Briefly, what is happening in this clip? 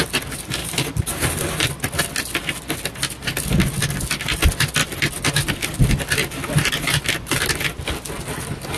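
Rapid, irregular clicking and clacking of small neodymium magnet balls snapping against one another as hands handle them, sped up and played in reverse.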